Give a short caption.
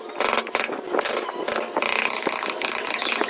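A wooden mallet striking the handle of a wood-carving chisel as it cuts into a wooden block.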